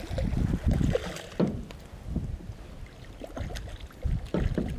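A hooked largemouth bass splashes at the surface beside an aluminum boat at the start, followed by irregular low thumps and a few sharp knocks from the boat as the fish is fought.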